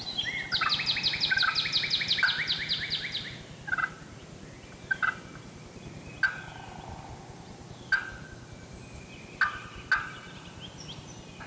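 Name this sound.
wild turkey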